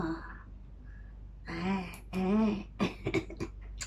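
A woman's wordless vocal sounds: a short exclamation, then two drawn-out voiced sounds with rising and falling pitch, then a few short sharp sounds near the end.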